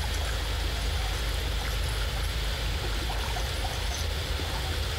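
Small waves on a calm lake lapping steadily at a sandy shore, with a low rumble underneath.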